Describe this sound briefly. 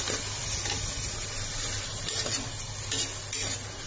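Soaked basmati rice and vegetables sizzling in hot oil in a pressure cooker while a metal spatula stirs them, scraping and clinking against the pot.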